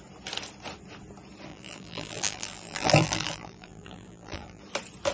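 Handling noise from a pair of running shoes in a cardboard shoebox: scattered rustling of tissue paper and light knocks of the shoes against the box, the loudest about two and a half seconds in.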